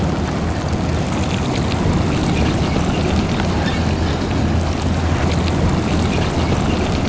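Steady wind blowing across an open snowfield, a low rumbling hiss with wind buffeting the microphone.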